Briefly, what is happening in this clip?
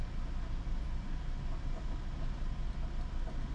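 Car engine idling with a steady low hum, heard from inside the cabin while the car stands still.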